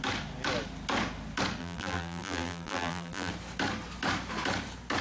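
An even rhythm of sharp strikes, about two and a half a second, each dying away quickly, over a steady low hum.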